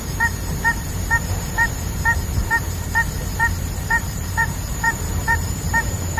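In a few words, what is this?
animal call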